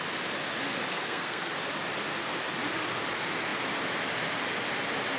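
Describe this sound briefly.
Steady, even rushing hiss, like air blowing or a fan running, that does not change, with faint voices underneath.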